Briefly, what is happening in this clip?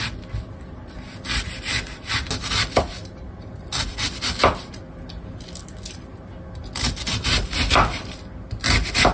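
Kitchen knife chopping onion on a wooden cutting board.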